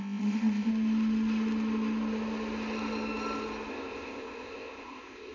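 A single low sustained tone with fainter overtones that starts suddenly and slowly fades, then cuts off abruptly about four and a half seconds in.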